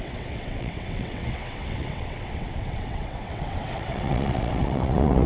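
Surf washing onto a sandy beach, mixed with wind rumbling on the camera's microphone; the rumble swells louder about four seconds in.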